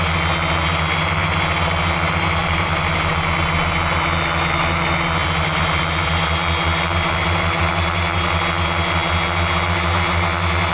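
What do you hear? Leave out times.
Electric motors and propellers of an FPV aircraft running steadily in flight, picked up by the onboard camera.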